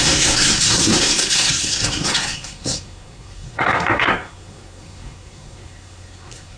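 Handful of game dice rattling together as they are drawn from the dice bag. About three and a half seconds in they clatter briefly onto the table.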